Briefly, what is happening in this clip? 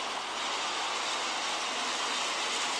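Trains running past on the track: a steady rumble of wheels on rail.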